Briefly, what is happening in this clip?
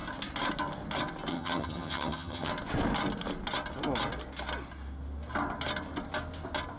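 Condenser fan blade's metal hub knocking and clicking on the motor shaft as it is twisted and rocked by hand to free it from the shaft after penetrating lube was sprayed on. The irregular clatter goes on throughout.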